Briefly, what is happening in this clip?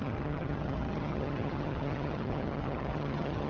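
Rescue helicopter hovering, its rotor and turbine running steadily.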